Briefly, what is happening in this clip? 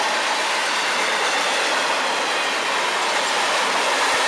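Freight train cars rolling past close by, steel wheels running on the rails, loud and steady.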